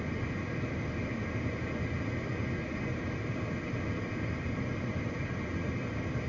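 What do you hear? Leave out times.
Steady cockpit noise of a CRJ 700 regional jet on approach: an even rush of noise with a constant hum of several tones underneath, unchanging throughout.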